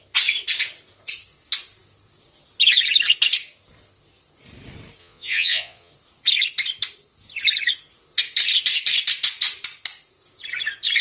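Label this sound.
budgerigar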